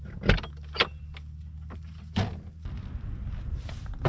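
Truck camper's rear entry door being unlatched and opened: a thump about half a second in, a sharp latch click at one second and another thump a little past two seconds, over a low steady rumble.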